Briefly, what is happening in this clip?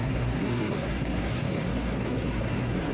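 Steady background rumble and hiss of a covered market alley, with no distinct events.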